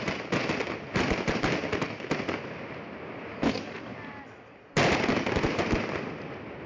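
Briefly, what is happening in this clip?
Fireworks display: aerial shells bursting in a continuous barrage of bangs and dense crackling.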